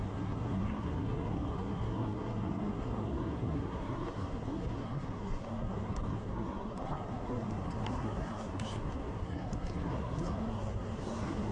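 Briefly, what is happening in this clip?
Wind on the microphone over the wash of sea waves on a rock shoreline.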